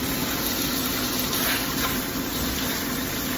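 Tomato and green-onion sauce sizzling steadily in a steel wok on a gas burner as it is stirred with a silicone spatula.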